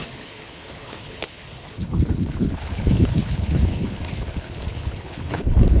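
Eel pieces deep-frying in hot oil in an iron wok over a wood fire, sizzling, with wind rumbling on the microphone that grows louder near the end.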